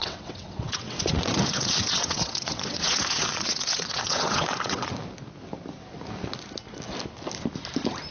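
Candy wrapper crinkling as a sweet is unwrapped by hand, dense and loudest from about a second and a half to five seconds in, then softer scattered rustles. A dull thump comes just before the crinkling starts.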